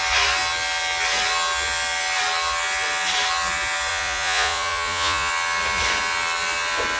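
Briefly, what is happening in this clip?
Electric hair clippers buzzing steadily as they trim a beard and the hair at the side of the head, with a few faint clicks.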